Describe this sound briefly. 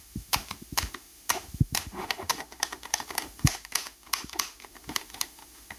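Bare red-stem mechanical keyboard switches, keycaps off, being pressed and flicked rapidly by a finger: a fast, irregular clatter of plastic clicks.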